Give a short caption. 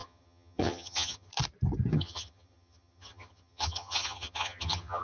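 Panini Obsidian football card box and its foil-wrapped pack being handled and opened.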